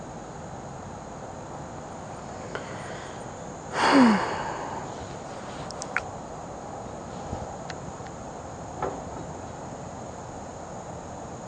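Insects, likely crickets, chirring in a steady high drone. About four seconds in, a short loud breathy rush with a falling low tone, then a few faint clicks.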